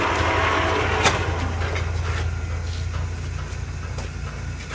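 Carroll-Jamieson 16 x 60 engine lathe running: a steady low hum with a gear whir that fades over the first two seconds, and one sharp click about a second in.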